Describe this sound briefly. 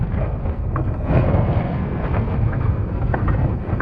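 Wind buffeting the camera microphone: a loud, steady, rumbling noise that rises and falls a little in strength.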